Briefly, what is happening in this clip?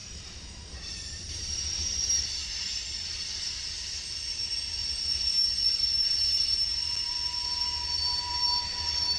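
Freight train's covered hopper cars rolling past, their steel wheels squealing on the rails in a high, steady screech.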